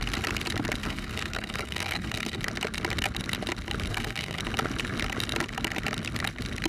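Small motorcycle riding on a wet road in the rain, heard from a handlebar-mounted camera: a loud, steady rush of wind and road noise with irregular crackling over the engine.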